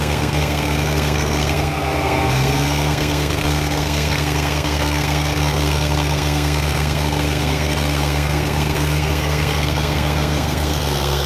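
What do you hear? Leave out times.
Sonalika DI-750 III tractor's diesel engine running steadily and loud.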